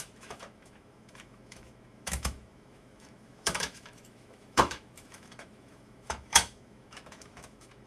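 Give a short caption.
Hard plastic graded-card slabs clicking and clacking as they are handled and set down in stacks: irregular sharp clacks, a few louder knocks against the table.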